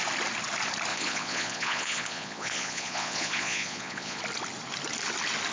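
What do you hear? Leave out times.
Pool water splashing and sloshing irregularly under a small child's swimming strokes, with a few sharper splashes.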